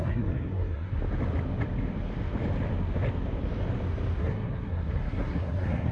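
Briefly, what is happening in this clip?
Road noise of a moving car: a steady low rumble of engine and tyres.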